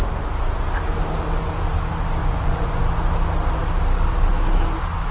Soundscapes > Urban
Nearby Industrial Highway
Taken in a small trench in a nature walk nearby a busy highway with heavy trucks and trains passing through.
Machinery, Highway